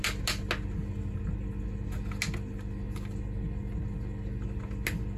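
Sharp clicks of a Xiaomi Redmi 9T's side buttons being pressed: four quick clicks, another about two seconds later and one more near the end.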